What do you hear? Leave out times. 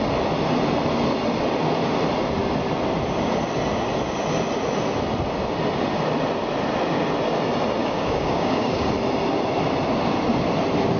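Down freight train passing along the platform, a long steady rumble of wheels on rails that keeps up without a break.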